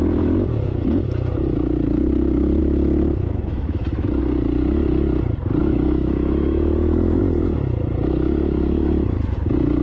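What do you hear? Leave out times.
Dirt bike engine running as the bike is ridden.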